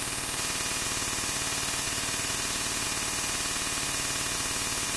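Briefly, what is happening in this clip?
Loud, unchanging hiss of static-like noise, brightest in the highs, with no speech or distinct events in it.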